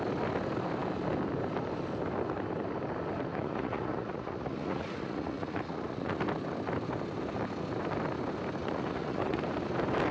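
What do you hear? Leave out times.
Steady road and engine noise of a moving vehicle heard from inside, with wind rushing past the open window.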